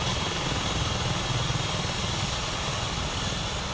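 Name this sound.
helicopter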